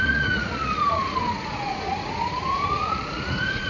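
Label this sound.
siren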